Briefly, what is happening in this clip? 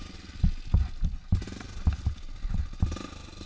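Small single-cylinder trail motorcycle engine revving up and down repeatedly while being ridden over rough ground, with frequent knocks and clatter from the bike over bumps.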